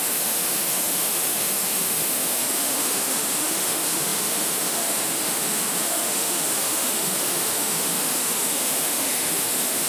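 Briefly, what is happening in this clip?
Floodwater rushing down a street in a heavy downpour: a loud, steady rush of water.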